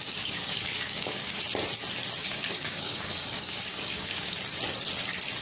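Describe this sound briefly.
Chicken pieces frying in hot oil in a pan: a steady sizzle with dense fine crackling and an occasional louder pop.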